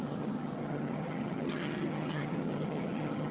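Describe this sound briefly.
Steady rumble of a bus in motion heard from inside the passenger cabin: engine and road noise.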